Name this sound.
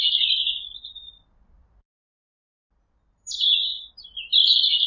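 rain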